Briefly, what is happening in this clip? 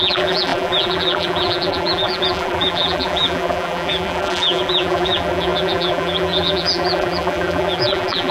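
Newly hatched Silkie chicks peeping.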